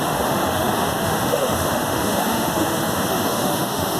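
River water rushing steadily over the steps of a weir.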